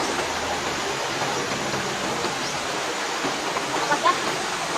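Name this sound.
river water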